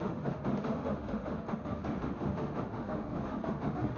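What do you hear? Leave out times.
Hard plastic wheels of a toddler's ride-on toy car rolling over brick pavers, a continuous rattling rumble that fades as the car is pushed away.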